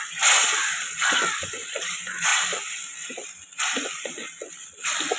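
Wooden spatula scraping and stirring thick, wet onion-tomato masala in a clay pot, with a swishing stroke about once a second over a steady sizzle. The masala is frying down as its added water cooks off.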